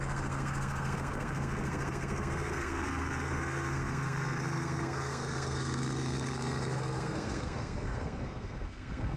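Light helicopter with a two-blade main rotor flying overhead: loud, steady rotor chop over a low engine hum, starting abruptly. The low hum fades out near the end.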